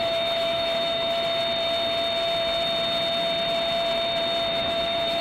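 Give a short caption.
Induction hardening machine heating a steel shaft through its coil, giving a loud, steady high-pitched electrical whine made of two constant tones, over the hiss of the quench water spraying onto the hot shaft.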